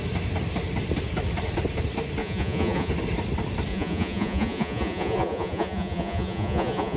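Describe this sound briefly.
Passenger train running at speed, heard from the rear of the last coach: a steady, loud rumble and clatter of steel wheels on the rails.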